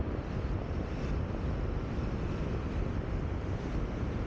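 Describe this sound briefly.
Steady wind rumble on the microphone, mixed with road noise from a moving car.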